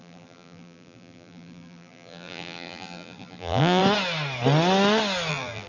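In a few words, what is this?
chainsaw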